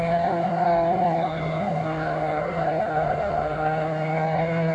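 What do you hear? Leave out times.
Lada Niva's four-cylinder petrol engine pulling hard up a muddy slope.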